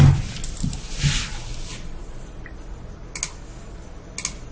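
Computer keyboard keystrokes: one sharp keystroke just after the start and a few softer ones over the next two seconds, then two separate clicks about a second apart near the end.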